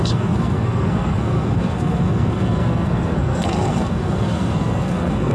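A steady low hum, with faint clicks of a drinking glass being handled and a brief sip of water around three and a half to four seconds in.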